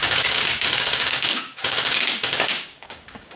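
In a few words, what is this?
airsoft gun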